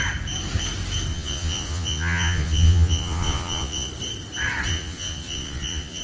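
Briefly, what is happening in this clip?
A cricket trilling steadily, a rapid high pulsing that never stops.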